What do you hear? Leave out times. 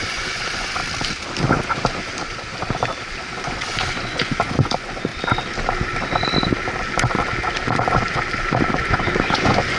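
Mountain bike rolling along a concrete path: a steady rush of tyre and wind noise, broken by frequent short rattles and knocks from the bike over bumps.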